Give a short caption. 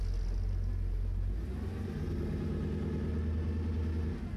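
Pro Street Chevy Nova's engine running with a heavy low rumble while cruising at low speed.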